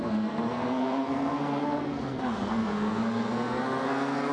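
Four-wheel-drive competition truck's engine revving under load on a rough course: its pitch climbs, drops about two and a half seconds in, climbs again, then falls away near the end.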